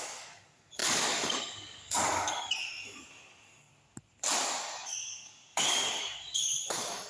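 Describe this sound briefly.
Badminton rackets striking a shuttlecock back and forth in a rally, about ten sharp hits at irregular intervals, each echoing briefly in the large hall.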